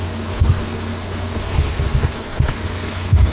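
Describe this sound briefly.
Computer keyboard being typed on, picked up as irregular runs of dull low thumps with short pauses between bursts, over a steady electrical hum.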